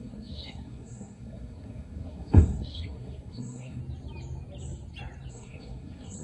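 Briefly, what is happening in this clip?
Short chirped call notes of a female house finch, given on and off throughout, over a steady low rumble of background noise.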